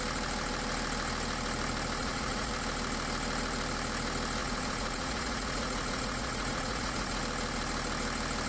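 BMW M57 inline-six turbodiesel idling steadily and evenly, running smoothly after its swirl flaps were removed and the intake manifold refitted.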